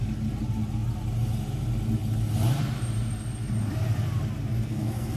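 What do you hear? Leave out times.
Classic cars' engines running at low speed with a low exhaust rumble.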